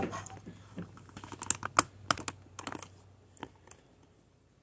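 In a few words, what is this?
clicks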